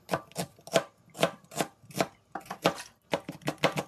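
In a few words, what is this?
knife chopping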